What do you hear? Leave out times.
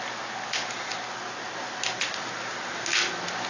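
Tight plastic packaging crackling and clicking as it is picked at and punctured with a pen: a handful of sharp, irregular clicks.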